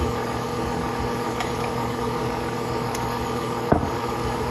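KitchenAid Artisan stand mixer running steadily on low speed, its flat beater turning cake batter in a stainless steel bowl. A single sharp tap sounds near the end.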